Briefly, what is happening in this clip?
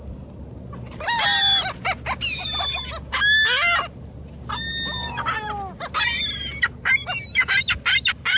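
Gulls calling repeatedly around the hand-held food, many short harsh calls overlapping.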